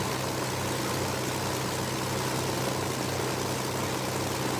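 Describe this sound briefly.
Two Rolls-Royce Merlin V-12 engines of a de Havilland Mosquito idling steadily on the ground, with an even low throb.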